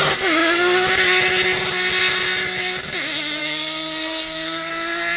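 Ice-racing car's engine running hard at high revs as the car passes close and slides away on the ice track. Its pitch dips briefly about half a second in and again midway, then holds steady a little lower.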